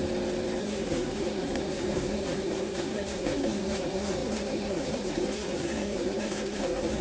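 Air compressor running with a steady hum, with the even hiss of a paint spray gun laying on textured coating.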